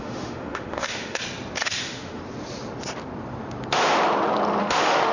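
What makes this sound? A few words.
pistol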